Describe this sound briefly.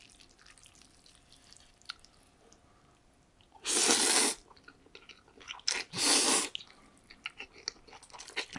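Close-miked eating of spicy cold noodles (bibim-myeon) with Korean raw beef.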